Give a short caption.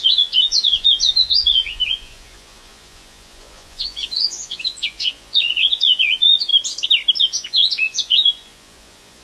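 Eurasian blackcap singing.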